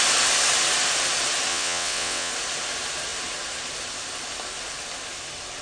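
Soy-sauce and sake glaze sizzling hard in a hot frying pan with pork and onions, just after being poured in; the hiss fades steadily as the sauce heats and reduces, then drops away sharply near the end.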